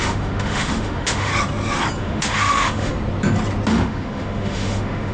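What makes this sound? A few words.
spatula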